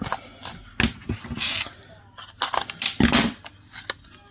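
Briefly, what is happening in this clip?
Paper handling on a craft desk: small cardstock pieces rustling and crinkling under the fingers, with scattered light taps.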